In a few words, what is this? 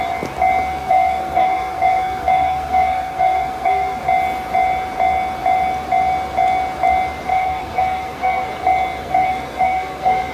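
crossing bell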